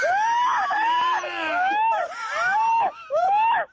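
Wordless yelling or wailing from more than one voice, overlapping, its pitch swooping up and down in long arcs.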